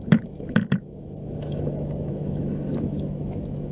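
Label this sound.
fish landing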